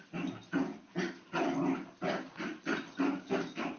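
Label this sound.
dog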